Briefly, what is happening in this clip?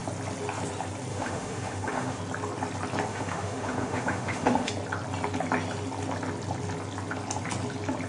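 Thin curry gravy bubbling at a hard boil in a metal kadai, with a few louder splashes as kofta balls are dropped in one at a time.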